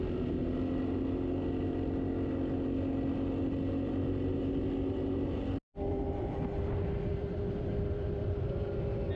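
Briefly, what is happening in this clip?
Quad bike engine running under way.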